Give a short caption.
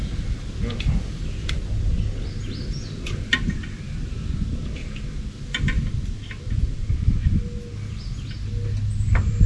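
Scattered small clicks and rustles of hands working the new mirror's wiring inside an open truck door: connectors being plugged together and the wires zip-tied to keep them clear of the window regulator. A low steady hum runs underneath.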